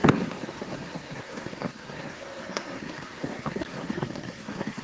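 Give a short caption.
Handling noise of marking out on a workbench: a steel square and pine boards set down and shifted, giving a few sharp knocks.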